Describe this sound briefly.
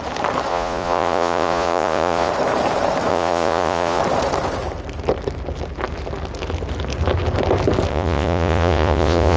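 Tyres of a Toyota 4Runner crunching and crackling over a rocky dirt track, with a low engine rumble underneath in some stretches. The sound changes abruptly several times.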